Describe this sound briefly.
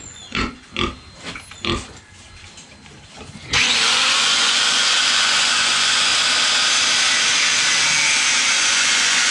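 Pigs grunting in short separate calls.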